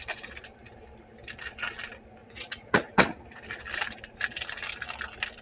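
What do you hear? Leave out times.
Small clear plastic parts bag rustling and crinkling in the hands as it is cut open with a utility knife, in irregular clusters.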